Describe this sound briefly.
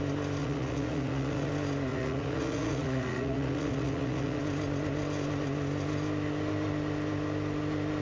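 Can-Am Maverick X3's turbocharged three-cylinder engine pulling at a steady speed with small dips in throttle.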